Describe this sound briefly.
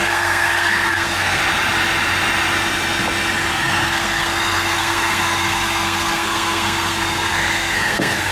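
Handheld electric heat gun blowing steadily, with a constant fan whine, pushing and drying alcohol ink across the painting surface.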